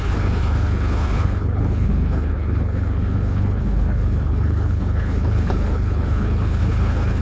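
ATV engine running steadily at low trail speed, a constant low drone; its higher hiss drops away for a few seconds about one and a half seconds in.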